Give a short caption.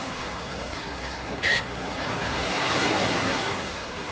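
Sea waves washing onto a shore, surging and falling back in slow swells. A few short bird calls come over them.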